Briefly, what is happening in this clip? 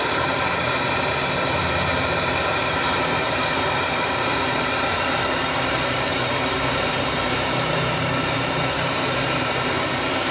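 Handheld butane torch on a gas canister, its flame hissing steadily as it heats a copper tube joint for soldering.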